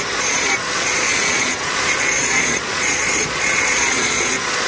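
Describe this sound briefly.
A few sharp knocks while the aluminum part is handled.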